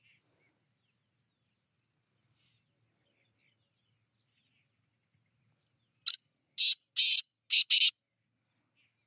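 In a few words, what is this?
francolin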